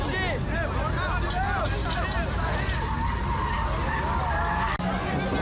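A car's tyres screeching in a burnout over the low rumble of its engine. A crowd shouts and whoops throughout.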